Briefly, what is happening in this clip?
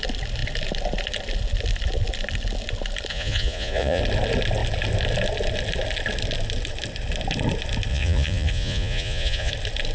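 Underwater ambience picked up by a camera in its housing: a steady watery hiss with many fine clicks and crackles over a low rumble.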